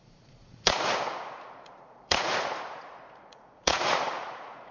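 Three shots from a Smith & Wesson SD9 2.0 9mm pistol, about a second and a half apart, each followed by a long fading echo.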